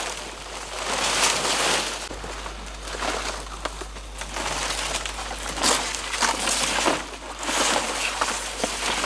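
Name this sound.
palm fronds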